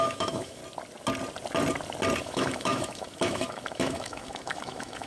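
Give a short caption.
A spoon stirring freshly poured tadka (fried spiced oil) into boiled masoor dal in a metal pot. It clinks against the pot with a short ring.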